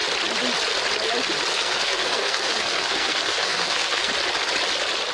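Stream water pouring over a rock in a small waterfall, a steady rushing splash with no break.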